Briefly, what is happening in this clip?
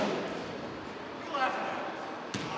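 Three sharp knocks of baseballs striking, echoing in a large indoor hall.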